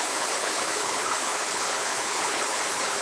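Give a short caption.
Steady, even outdoor hiss with no distinct events, of the kind that flowing water or a loud cicada chorus makes.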